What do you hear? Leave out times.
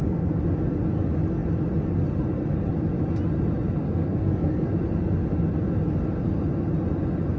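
Steady cabin noise of an Airbus A321 in climb: an even, low roar from its two IAE V2533-A5 turbofans and the air rushing past the fuselage, with faint steady whines on top.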